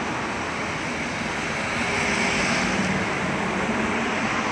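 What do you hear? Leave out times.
Street traffic.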